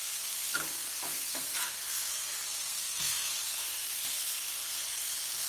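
Top sirloin steaks sizzling steadily on a hot Blackstone flat-top griddle. A metal spatula taps and scrapes briefly on the griddle as a steak is flipped.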